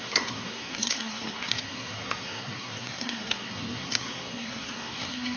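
A person biting and chewing a snack close to the microphone, with scattered short sharp crackles, over a faint steady low hum.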